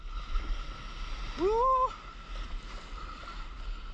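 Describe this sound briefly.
Surf and sloshing water around a stand-up paddleboard, with a steady low rumble of wind buffeting the microphone. Three short rising cries stand out.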